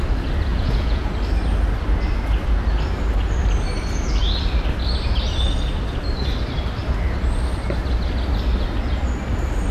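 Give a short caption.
Steady rushing roar of a waterfall, heavy in the low end.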